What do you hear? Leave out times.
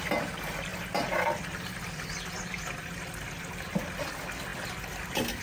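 Water trickling while the clear plastic shelves and trays of a fridge are washed by hand.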